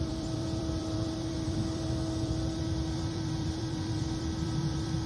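Home-made bee vacuum running steadily: a constant motor hum over an even rush of suction as it draws bees out of a water meter pit through its hose.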